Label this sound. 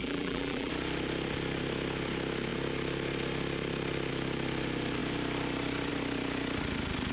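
snowblower engine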